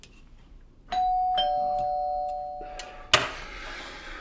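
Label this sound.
doorbell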